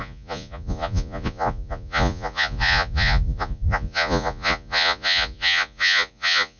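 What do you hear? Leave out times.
Chukar partridge calling from a cage.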